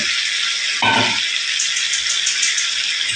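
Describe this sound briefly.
Onion-and-masala mixture with water sizzling steadily in a frying pan on a gas burner. Three short knocks come through it.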